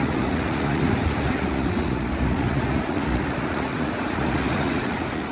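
Ocean surf churning and breaking against a rocky shore, a steady rushing noise, with wind buffeting the microphone.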